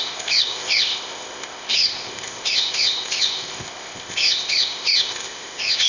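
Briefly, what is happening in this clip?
Small birds chirping in quick, high, short notes, many overlapping, in bursts with brief lulls.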